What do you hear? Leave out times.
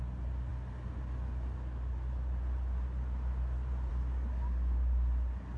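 Boat's outboard motor running steadily under way, a low rumble mixed with the rush of wind and water.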